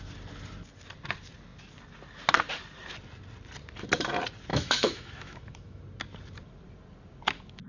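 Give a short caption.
Close handling sounds of leather sheath work.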